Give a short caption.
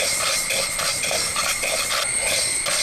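Fenugreek and mustard seeds dry-roasting in a metal kadai, stirred with a flat spatula: a dense rattle and scrape of seeds and spatula against the pan.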